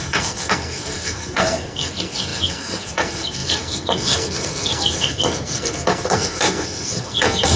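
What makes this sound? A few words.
chalk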